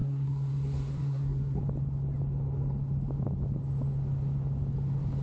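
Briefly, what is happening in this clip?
Motorcycle engine running at a steady cruising speed, heard from the bike itself.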